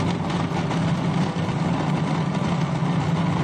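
Electric food processor running steadily, its blade chopping tomatoes to a pulp in the plastic bowl.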